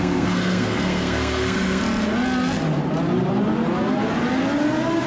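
Audi R8 sports car accelerating hard away, its engine revving up. About halfway through the revs drop at an upshift, then climb steadily again.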